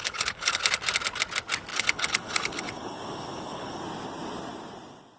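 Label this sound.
typewriter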